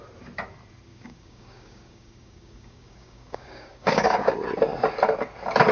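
Camera handling noise. A few faint clicks are followed, about four seconds in, by two bursts of loud rubbing and clattering as the camera is picked up and moved.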